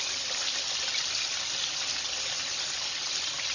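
Flour-coated chicken pieces frying in a skillet of hot oil: a steady sizzle of bubbling oil.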